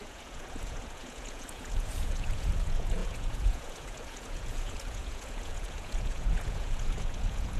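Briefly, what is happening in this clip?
Steady hiss of a flowing brook.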